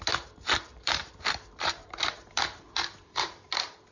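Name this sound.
spoon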